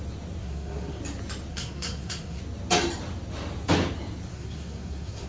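A quick run of small clicks, then two sharp knocks about a second apart, over a steady low hum: knocking and clicking from hands handling raw prawns and fish against hard kitchen surfaces.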